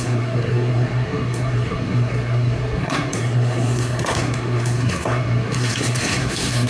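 A few sharp clicks and rustles of hands handling paper, tape and a styrofoam block, with quicker rustling near the end, over a steady low hum.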